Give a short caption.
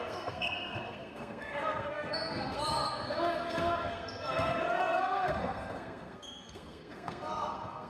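Basketball game sounds in a gym: the ball bouncing on the hardwood floor amid players and spectators shouting and calling out, echoing in the hall, with a few short, high sneaker squeaks.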